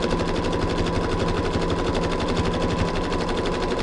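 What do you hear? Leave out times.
Electric sewing machine zigzag-stitching through fabric-covered rope, running with a fast, even clatter of needle strokes over a steady motor whine.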